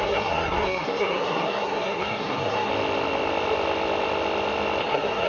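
Air compressor running steadily, pumping air through a tire valve into a half-full PVC-pipe shower tank to pressurize it; its low hum changes pitch about two and a half seconds in.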